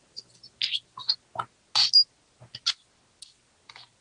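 A handful of short, light clicks and taps at irregular moments, the sharpest about two and three seconds in.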